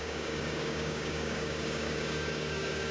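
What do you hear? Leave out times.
SCAG Turf Tiger zero-turn mower with a Humus flail deck running steadily at a constant pitch, engine and spinning flail rotor together.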